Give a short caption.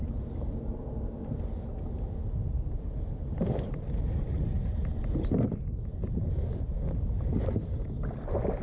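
Sounds aboard a fishing kayak: a steady low rumble with scattered knocks and clunks against the hull.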